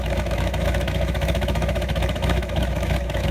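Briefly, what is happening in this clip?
1996 Dodge Viper GTS's V10 engine idling steadily through a Corsa exhaust, heard from just behind the twin center tailpipes.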